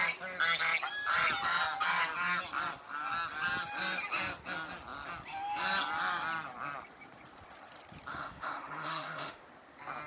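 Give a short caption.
A flock of African geese honking.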